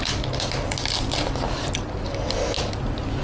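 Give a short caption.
A person chewing a mouthful of rice noodles and salad.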